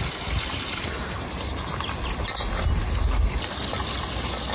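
Dried apricots and then golden raisins dropped by hand onto a mound of rice and meat in an enamel bowl: faint, soft pattering with a few light clicks about two and a half seconds in.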